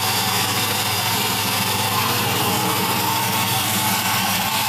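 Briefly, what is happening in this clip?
1999 Dodge Ram's 5.9-litre V8 idling steadily while it warms up after a cold start, running evenly with no sign of a misfire.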